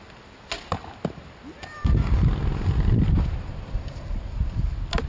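An arrow shot from a self-made bow: a sharp snap of the string's release about half a second in, followed by a couple of quick clicks. From about one and a half seconds in, loud low rumbling noise takes over, and another sharp click comes near the end.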